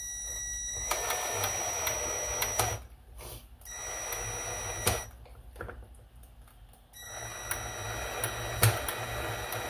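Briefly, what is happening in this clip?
Low-torque cordless drill/driver driving a screw into the robot vacuum's plastic wheel housing.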